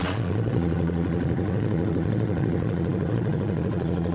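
Ford 302 small-block V8 on an engine stand firing up: a short burst as it catches, then running steadily at idle.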